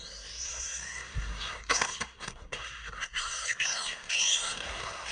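The electric motor of a 1/18-scale RC truck whines, rising and falling in pitch as it speeds up and lets off, with a few short scrapes in the middle.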